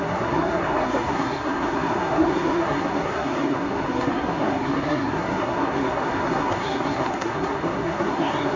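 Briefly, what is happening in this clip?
Textile waste tearing machine running.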